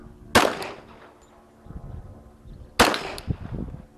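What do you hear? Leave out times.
Glock 41 pistol firing .45 ACP: a fast string of about a dozen shots.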